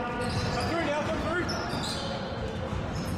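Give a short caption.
Basketball game sounds in an echoing gym: a ball bouncing on a hardwood court amid players' calls and shouts, with a couple of short high squeaks or whistles.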